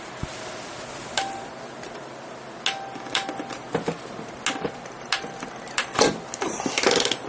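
Ratcheting coax crimp tool clicking as its handles are squeezed down to crimp the ferrule of a PL259 connector onto RG213 coax. There are about seven sharp clicks, unevenly spaced, and several ring briefly like metal. A longer clatter comes near the end.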